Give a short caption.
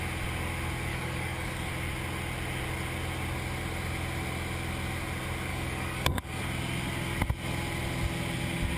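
Light aircraft's piston engine and propeller droning steadily, heard from inside the cabin of a skydiving jump plane in flight.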